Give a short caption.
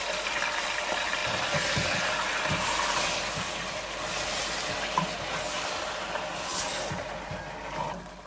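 Marinated chicken pieces sizzling in hot oil in a stainless steel pot, a steady frying hiss.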